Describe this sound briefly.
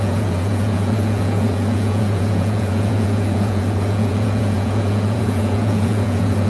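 A steady low hum, even and unchanging, like a fan or appliance motor running. A few faint light taps of a rolling pin on dough sound over it.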